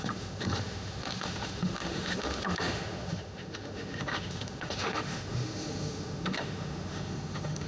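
Light clicks and knocks of hands handling a wall bed's steel frame plate and wooden slats, clustered in the first three seconds with a few more around the middle, over a steady low hum.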